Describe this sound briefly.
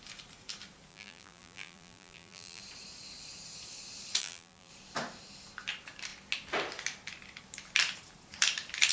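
35 mm film being wound back into its cassette by hand with the rewind crank of a manual SLR: faint, irregular clicks and scrapes from the crank and the film.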